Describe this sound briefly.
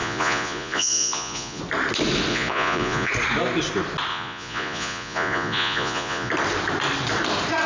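Table tennis balls clicking off bats and the table in a rally, with further ball clicks from neighbouring tables.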